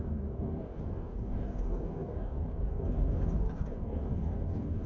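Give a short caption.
Siemens Desiro Classic (class 642) diesel multiple unit running on the line, heard from the driver's cab: a steady low diesel engine hum with wheel and rail noise, and a few louder clacks from the wheels over the track.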